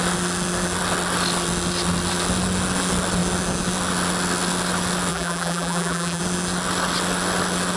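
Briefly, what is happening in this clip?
Onboard sound of a Parkzone Sport Cub model airplane's electric motor and propeller running, over a heavy rush of wind on the airframe.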